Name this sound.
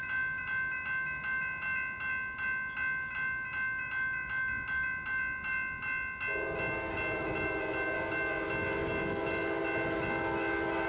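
crossing bell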